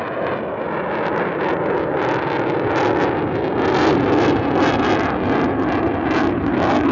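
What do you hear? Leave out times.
Su-24M's twin AL-21F-3 turbojet engines in afterburner as the jet climbs away after takeoff.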